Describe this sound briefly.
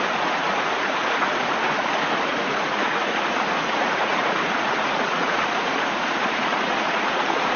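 Steady, even rush of flowing water.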